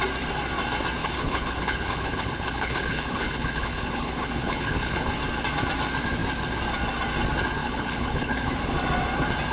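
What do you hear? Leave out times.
Steady running noise of a narrow-gauge rail vehicle on the move, its wheels clicking over the rail joints.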